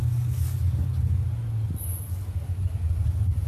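Small 150 cc motorcycle being ridden through town streets: a steady low rumble of engine and riding noise.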